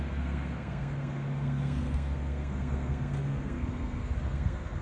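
A motor vehicle's engine running, a steady low hum that shifts slightly in pitch about three and a half seconds in.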